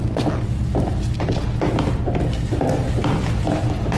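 Boot footsteps on a concrete floor, sharp strikes about two a second, over a low steady hum.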